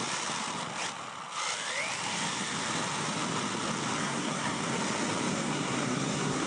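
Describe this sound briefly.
HPI WR8 Flux brushless electric RC rally car driving fast on asphalt, heard from on its own chassis: motor and drivetrain whine mixed with tyre and chassis rattle noise, with a constant high whine.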